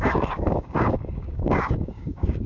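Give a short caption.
A Staffordshire bull terrier and an English bulldog growling, with short barks and yips in quick succession, as they play tug-of-war with a toy.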